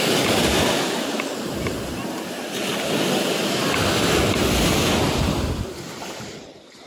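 Sea waves washing onto the shore: two slow swells of surf, the first about half a second in and the second around four and a half seconds in, fading away near the end, with a few light clicks.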